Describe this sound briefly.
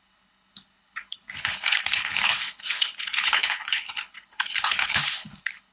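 Typing on a computer keyboard.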